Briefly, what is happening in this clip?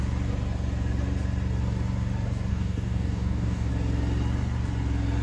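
Engine of a tracked Argo Frontier 8x8 amphibious ATV running steadily as it drives along a snowy trail, a constant low drone with no changes in speed.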